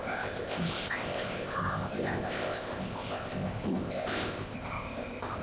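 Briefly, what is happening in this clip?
Busy fish-market crowd: many overlapping voices of vendors and shoppers talking at once, with a few short noisy bursts through the chatter.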